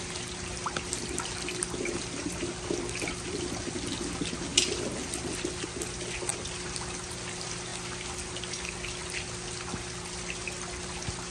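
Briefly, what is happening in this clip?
Rain falling.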